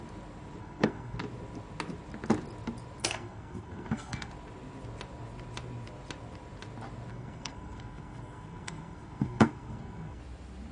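Scattered small clicks and taps of hard plastic and metal as a 1/24-scale RC car chassis with 3D-printed parts, coil-spring shocks and screws is handled on a wooden table, with a louder knock about nine and a half seconds in. A faint steady tone runs underneath and stops about ten and a half seconds in.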